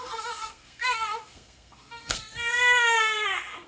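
Three-week-old baby girl fussing: two short cries, then a sharp click about two seconds in, followed by one long, loud cry that rises and falls in pitch. Her mother takes the fussing for gas discomfort, the baby pushing out gas.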